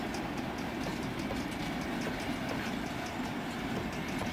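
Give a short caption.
Freight train of tank cars rolling past close by: a steady wheel-on-rail noise, with repeated clicking of wheels over the rail joints.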